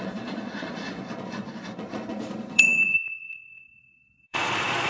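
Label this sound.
table saw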